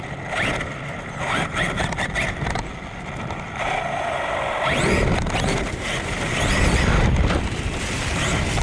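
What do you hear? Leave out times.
Traxxas Sledge 6S RC monster truck driving hard, heard from a camera mounted on its body.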